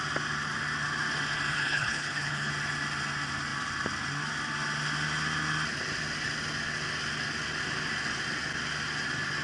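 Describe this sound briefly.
Polaris Indy snowmobile engine running steadily under way, heard from the rider's seat.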